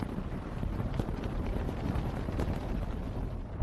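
Sound-designed storm ambience for an alien atmosphere: a steady low wind-like rumble with a few sharp clicks scattered through it, the strongest about a second in.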